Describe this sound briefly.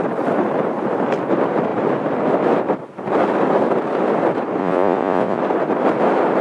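Strong snowstorm wind buffeting the microphone.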